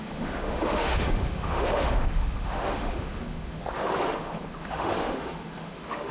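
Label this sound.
wading footsteps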